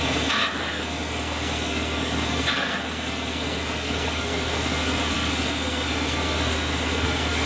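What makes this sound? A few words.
steam locomotive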